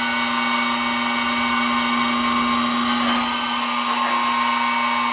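G0704 milling machine's spindle running at a steady speed with an even hum and whine, turning a center drill in a drill chuck to spot a hole in a steel plate.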